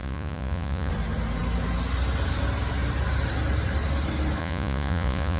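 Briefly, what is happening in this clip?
Diesel engine of a truck loaded with sugarcane, running slowly under load.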